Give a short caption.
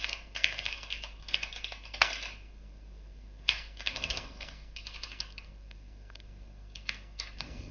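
Typing on a computer keyboard.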